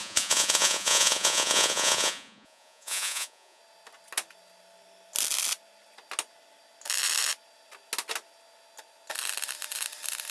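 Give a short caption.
Wire-feed MIG welder welding steel tube to a steel plate, in bursts.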